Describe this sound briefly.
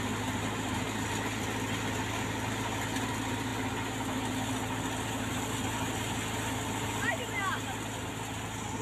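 Belt-driven wheat thresher running steadily, a constant low mechanical drone over the rushing noise of the machine threshing wheat.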